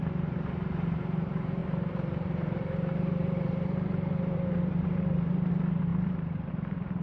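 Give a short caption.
A vehicle engine running steadily while driving along a rough dirt track.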